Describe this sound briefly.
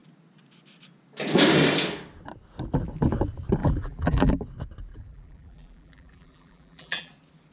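Hand tools and steel frame tubing clattering and knocking on a steel workbench.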